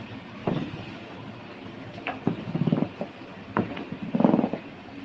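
A hand sweeping through soy milk in a large plastic tofu vat, making irregular sloshes and splashes about once a second, the largest near the middle and later on.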